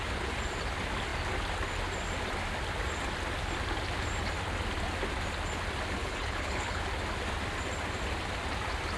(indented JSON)
{
  "title": "Winkhauser Tal, Deutschland - essen, winkhauser tal, small stream at bridge",
  "date": "2014-05-14 09:20:00",
  "description": "Auf einer Brücke über einen kleinen Bach im Naturschutzgebiet Winkhauser Tal. Der Klang des Wassers und der Vögel an einem sonnigem, leicht windigem Fühlingsmorgen.\nAt a bridge across a small stream at the nature protection zone winkhauser valley. The sound of the water and the birds at a mild windy, sunny spring morning.\nProjekt - Stadtklang//: Hörorte - topographic field recordings and social ambiences",
  "latitude": "51.45",
  "longitude": "6.94",
  "altitude": "75",
  "timezone": "Europe/Berlin"
}